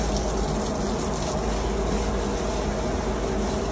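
Water jet from a hose lance spraying and splashing against the steel walls inside an oily water separator's first-stage housing, over a steady drone of ship engine-room machinery.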